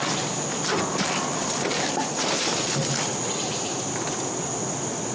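Insects chirring steadily in a high band, with several scuffs and light knocks in the first three seconds, then only the chirring.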